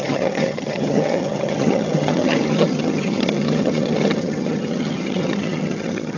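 Longboard wheels rolling over asphalt: a steady rumble that builds about half a second in, with one sharp click a little under two and a half seconds in.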